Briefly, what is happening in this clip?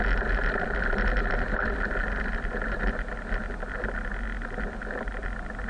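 Cab of a city bus on the move.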